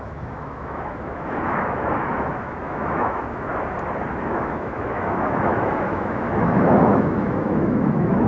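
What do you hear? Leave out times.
Canadian Snowbirds' CT-114 Tutor jets flying over in a nine-plane formation, their jet engine noise a continuous rumbling rush that swells and fades.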